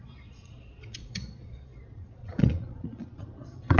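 Caulking gun clicking twice as construction adhesive is run onto a 2x6 truss joint, then two knocks of wood being set down, the second near the end and the loudest.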